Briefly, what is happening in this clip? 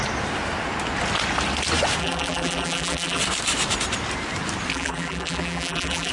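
A hand pruning saw cutting through a tree branch in quick back-and-forth strokes.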